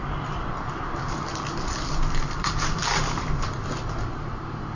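Foil wrapper of a 2015 Donruss Soccer trading-card pack being torn open and crinkled by hand, with the sharpest crackles about three seconds in.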